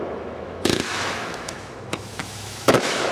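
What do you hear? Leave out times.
A consumer fireworks cake firing its aerial shots.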